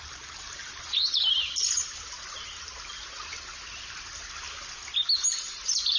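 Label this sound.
bird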